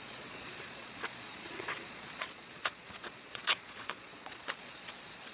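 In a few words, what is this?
insects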